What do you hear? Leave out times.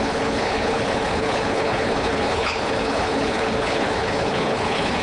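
Cabin noise of a 1988 Ikarus 280.03 articulated bus under way: its six-cylinder Rába diesel engine drones steadily with a pulsing hum under the road rumble.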